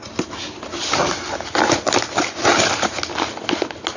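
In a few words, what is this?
paper bag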